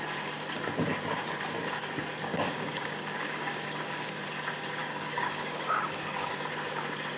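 Alligator pieces deep-frying in a shallow pot of oil, a steady sizzle, with a few clinks and scrapes of a knife and fork on a plate, the sharpest about two seconds in.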